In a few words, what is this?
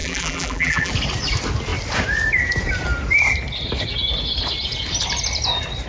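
puppy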